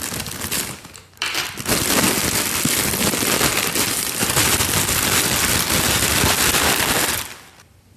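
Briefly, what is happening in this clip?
Plastic packet crinkling and crackling as it is squeezed and handled.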